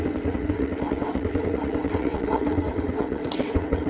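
A steady low motor-like hum with a deep rumble, running evenly throughout, over a faint hiss.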